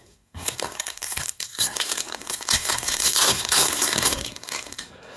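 Foil wrapper of a 1991 Pro Set Platinum football card pack being torn open and crinkled by hand, a dense crackling that goes on for about four seconds and is loudest past the middle.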